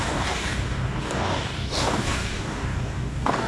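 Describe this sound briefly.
A steady low boat-engine hum.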